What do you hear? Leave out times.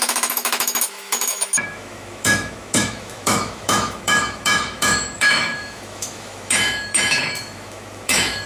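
Hand hammer striking hot steel bar stock on the horn of an anvil, bending it into a ring.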